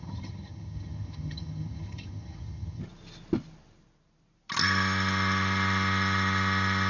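A single sharp click a little before three and a half seconds in. About a second later a vacuum pump starts and runs with a steady, even drone, pulling the air out of the chamber to degas the epoxy resin.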